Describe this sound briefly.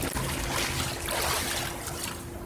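Pool water splashing and lapping as a swimmer moves through it.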